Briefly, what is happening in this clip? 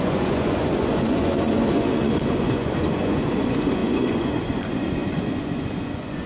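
JR 115 series electric train pulling out and accelerating past, its traction motors whining with a rising pitch over the rumble of the wheels on the rails.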